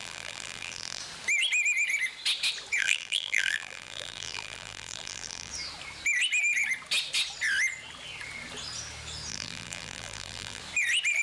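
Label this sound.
thrush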